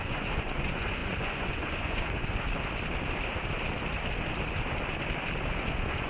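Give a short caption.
Steady, loud wind rush over the microphone of a camera on a motorcycle being ridden at road speed, with the motorcycle's engine running steadily underneath.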